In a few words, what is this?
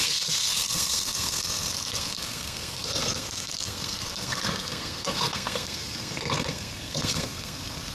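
frying fish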